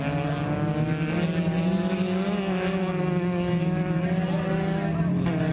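Several autocross race cars' engines running hard at high revs on a dirt track, their pitches rising and falling as they race.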